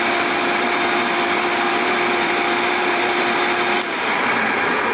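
Food processor motor running steadily while pureeing a thick mango and habanero mixture, then switched off about four seconds in and winding down.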